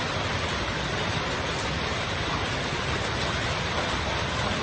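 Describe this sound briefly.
Heavy rain falling steadily on corrugated metal roofs, an even hiss.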